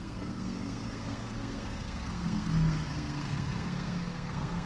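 A small engine running steadily, heard as a continuous hum.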